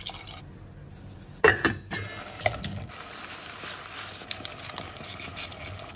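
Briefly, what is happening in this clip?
Cooking sounds in a stainless steel pot, changing abruptly between short clips: food sizzling.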